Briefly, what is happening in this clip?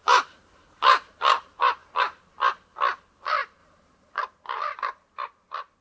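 A corvid cawing.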